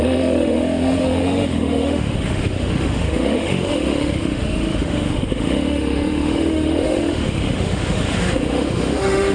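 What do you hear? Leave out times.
Classic off-road motorcycle's single-cylinder engine, heard close up from the rider, revving up and falling back again and again as the bike is ridden round a dirt motocross track.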